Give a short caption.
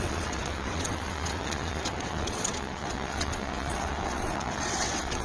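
Steady rushing roar of the flame in an Ooni pizza oven as a pizza bakes.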